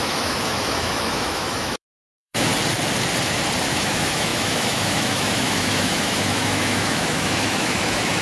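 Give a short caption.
Heavy rain pouring down, a steady dense hiss.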